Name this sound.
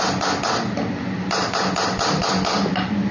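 hammer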